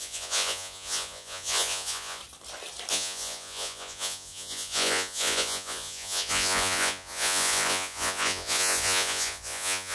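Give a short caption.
Stapled white paper strips of a 3D paper snowflake being handled, rustling and crinkling irregularly.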